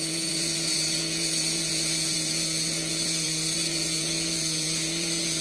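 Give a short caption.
Two-stroke petrol cut-off saw held at full throttle, its water-fed diamond blade cutting through the tiled concrete wall of a spa.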